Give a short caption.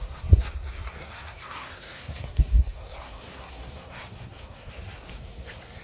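Knife slicing through a bread bun, quiet.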